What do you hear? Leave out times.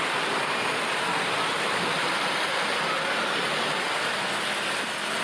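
Steady rumble of a slow-moving train of empty passenger coaches being shunted off to the yard, with a faint engine hum running under it.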